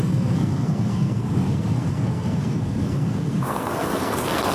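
Steady low rumble of a vehicle driving along a highway, road and engine noise. About three and a half seconds in it gives way to a lighter, hissier outdoor ambience.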